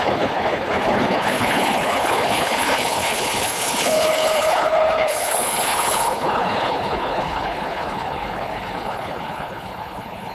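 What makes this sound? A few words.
passenger train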